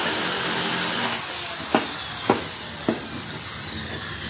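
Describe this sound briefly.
An electric angle grinder runs at full speed.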